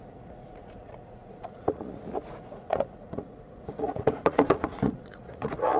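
Shrink-wrapped cardboard trading-card boxes being handled: the plastic wrap crackles and the boxes tap against each other in a run of short, sharp crinkles that starts about one and a half seconds in and grows busier toward the end, over a faint steady hum.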